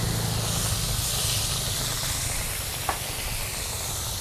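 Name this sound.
frying oil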